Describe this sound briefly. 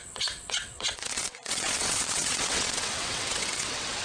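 A card scraper being drawn over a wooden saw handle to strip its old lacquer.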